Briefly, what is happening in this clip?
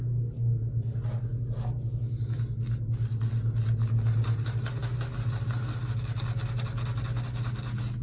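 Boar-bristle shaving brush (Semogue 2000) scrubbing lather onto a stubbled face in quick, repeated scratchy strokes, over a steady low hum.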